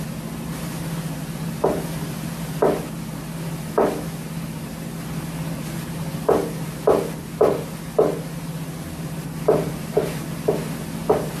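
Kitchen knife chopping a king oyster mushroom on a plastic cutting board: about a dozen sharp knocks, a few at a time with short pauses between, over a steady low hum.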